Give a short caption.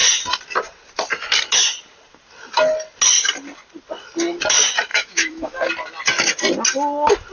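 Steel digging bars and hoes striking stony soil and rock in quick irregular succession, a steady clatter of metallic clinks.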